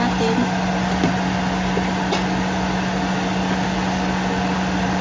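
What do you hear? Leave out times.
A steady low mechanical hum, with scattered knocks and clatters of a wooden spatula stirring chicken pieces in a metal pan and a glass pot lid being handled.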